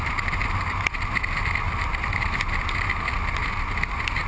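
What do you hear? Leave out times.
Steady road and wind noise of a car driving at speed: the front tyre running on a wet road and air rushing past a microphone mounted low on the bodywork, over a low rumble.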